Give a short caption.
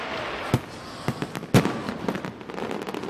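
Display fireworks going off: a run of sharp bangs with crackling between them.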